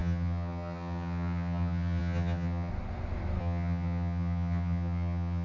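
Jeep Wrangler Rubicon engine running steadily at a low pitch, with a couple of brief knocks.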